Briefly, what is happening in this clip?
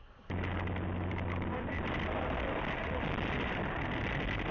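Loud, steady rushing road and wind noise from a moving car, heard through an in-car camera's microphone.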